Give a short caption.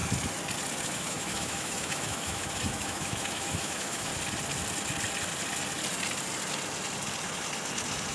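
Heavy rain pouring down steadily, a dense even hiss with scattered sharp drop impacts.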